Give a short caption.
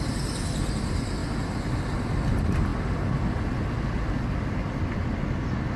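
Steady road and engine noise heard from inside a moving car, a continuous low rumble with no breaks.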